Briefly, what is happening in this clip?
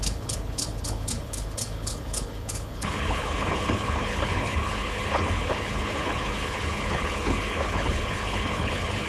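A sailing boat's anchor windlass hauling in the anchor chain: a steady motor hum with the chain links clattering through, over a low engine rumble.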